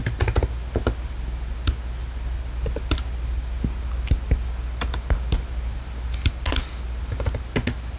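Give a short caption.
Typing on a computer keyboard.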